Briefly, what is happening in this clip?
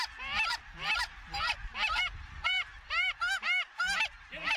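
A huge flock of geese calling overhead: a dense, continuous chorus of honks.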